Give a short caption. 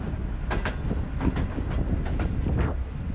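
Passenger train rolling out of the station, heard from an open coach doorway: a steady low rumble with irregular sharp clicks and clunks of the wheels over rail joints and points.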